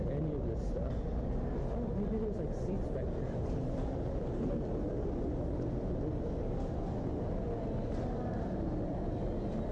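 Indistinct voices over a loud, steady low rumble.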